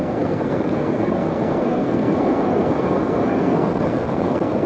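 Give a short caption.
Kawasaki KLX300's single-cylinder four-stroke engine, breathing through a Delkevic carbon slip-on exhaust, pulling hard under acceleration.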